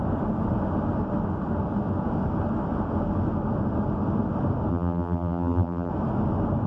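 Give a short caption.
Steady road and engine noise inside a car's cabin while driving along a highway.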